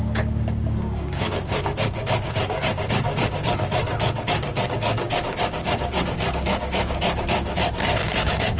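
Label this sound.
scraping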